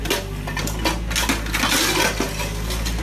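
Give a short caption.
Kubota mini excavator's diesel engine running steadily while its bucket crushes a ceramic toilet bowl.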